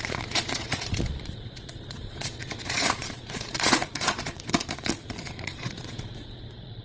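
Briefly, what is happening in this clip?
Crimped foil wrapper of a baseball card pack crinkling and tearing as it is ripped open by hand.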